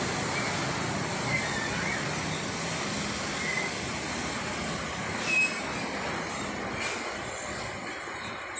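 Loud rumbling din while riding a moving escalator, with a few brief high squeaks, fading over the last few seconds.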